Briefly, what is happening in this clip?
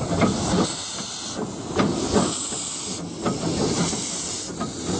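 Small narrow-gauge steam tank locomotives hissing steam.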